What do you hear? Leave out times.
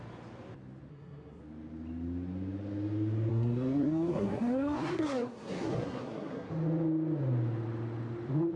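Nissan GT-R R35's twin-turbo V6 through a full HKS exhaust. It holds a steady, slowly rising drone, is revved up and down a few times.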